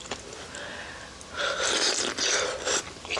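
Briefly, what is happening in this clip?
Close-miked eating.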